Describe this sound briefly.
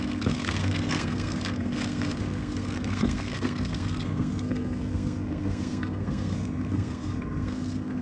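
Steady drone of a boat engine running at constant pitch across the water, over wind on the microphone, with two or three short sharp knocks.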